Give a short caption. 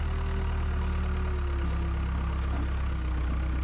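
Case 580E backhoe loader's engine running steadily while the loader works its hydraulics to set a scrap pickup body onto a trailer. The engine note rises and dips slightly with the load, and there are a few light metal knocks.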